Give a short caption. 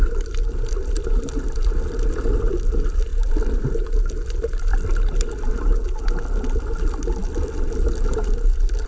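Underwater sound picked up through a GoPro's waterproof housing: a steady, muffled rumble of moving water, with a few sharp clicks scattered through it.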